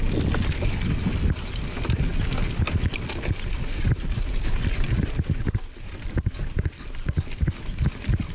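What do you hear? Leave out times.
Wind buffeting the microphone of a mountain bike moving fast down a dirt singletrack, with tyres running over dirt and the bike rattling and clicking over bumps.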